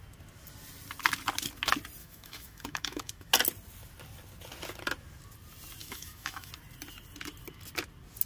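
A hand digging into and pressing crumbly dry soil in plastic flower pots: an uneven series of short crunching rustles and scrapes, a few of them sharper.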